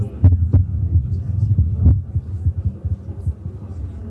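A loud low electrical hum with uneven throbbing and three sharp pops, about half a second, three quarters of a second and two seconds in: sound-system noise while the film's missing audio is being worked on.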